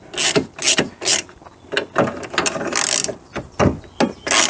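Hand socket ratchet clicking in short back-and-forth strokes, two to three a second, as a bolt holding a bracket on the front crossmember is wound in.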